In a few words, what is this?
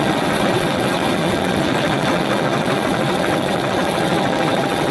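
helicopter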